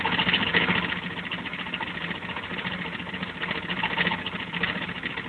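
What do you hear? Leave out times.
Small coil-switched magnet motor running faintly and steadily: a low hum with fine, rapid ticking.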